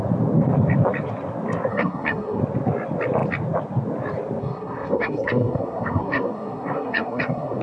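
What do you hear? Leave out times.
White domestic ducks quacking in frequent short calls.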